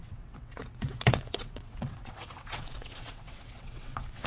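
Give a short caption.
Plastic shrink wrap being torn and crinkled off a sealed cardboard trading card box, with several knocks of the box on the table.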